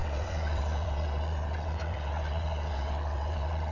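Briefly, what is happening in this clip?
HTZ T-150K tractor's diesel engine running steadily while it pulls a tillage implement across a field. A low, even drone that slowly fades as the tractor moves away.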